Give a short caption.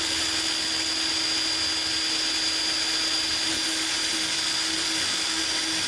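Makita cordless drill drilling holes through foam trackbed into the wooden baseboard, its motor running at a steady speed with a constant whine.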